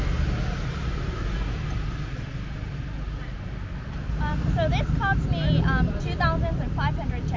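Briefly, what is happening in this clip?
Roadside street ambience.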